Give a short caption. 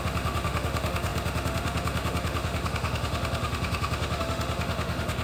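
John Deere 630 two-cylinder tractor engine running steadily as the tractor drives, heard close up from the driver's seat.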